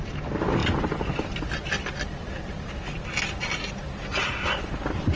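Close chewing and mouth sounds of a man eating a steak burrito, with irregular wet clicks and an occasional crinkle of the aluminium foil wrapper.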